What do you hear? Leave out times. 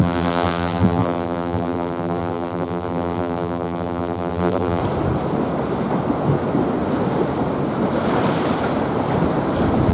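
Small sea waves breaking and washing over shallow water, the hiss swelling as each breaker comes through, a few times over. Wind buffets the microphone.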